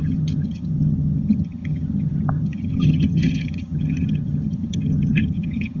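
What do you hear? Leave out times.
Underwater noise picked up by a submerged camera.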